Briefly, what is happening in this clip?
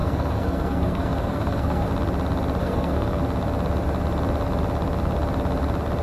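Steady drone of the Comco Ikarus C42C microlight's engine and propeller in cruise flight, with a constant hum and a few steady tones.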